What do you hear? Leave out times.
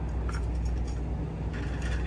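Heavy truck diesel engine idling steadily, with tow chains clinking and scraping in bunches as they are unhooked from the semi's front axle and gathered up.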